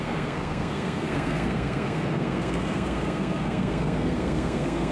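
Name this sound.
background noise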